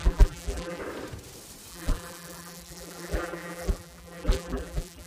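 Scattered computer mouse clicks, a handful of short sharp ones spread through the pause, with soft breathing close to the microphone.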